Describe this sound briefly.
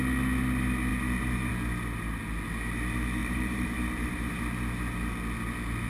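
Paramotor engine and propeller running loud and close, heard from on board.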